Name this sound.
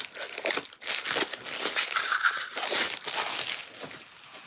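packaging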